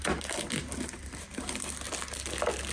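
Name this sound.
shrink wrap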